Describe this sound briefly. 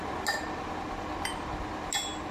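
A metal spoon stirring and scraping ground spice in a small steel bowl, with a few sharp clinks of the spoon against the bowl and the glass jar, over a steady background hum.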